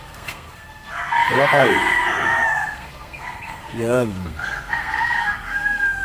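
Rooster crowing twice: one crow about a second in, and a second, long held crow from about four and a half seconds in to near the end.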